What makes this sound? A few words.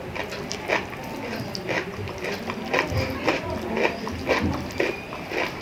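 chewing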